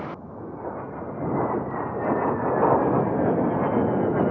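A-10 Thunderbolt II's twin TF34 turbofan engines running as the jet flies past low: a steady rushing jet noise with a thin high whine that climbs slightly in pitch. The sound changes abruptly just after the start.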